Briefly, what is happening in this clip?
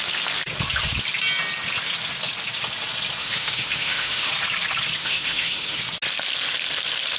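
Floured fish pieces frying in hot oil in a wide, shallow pan: a dense, steady sizzle.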